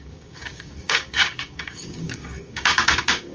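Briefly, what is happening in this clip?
Hard plastic toy makeup palette being handled: a couple of light clicks.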